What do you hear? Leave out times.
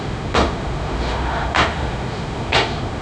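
Sneakers landing on a tiled floor during drop squats to hops.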